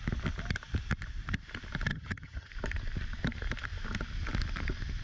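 Waterfall water pouring down and striking the camera and its microphone at close range. It sounds as a loud, irregular patter of hits over a heavy low rumble.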